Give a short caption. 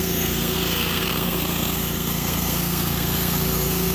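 Pressure washer engine running steadily, with the constant hiss of water spraying under a Whisper hard surface cleaner as it is pushed over a wet concrete driveway.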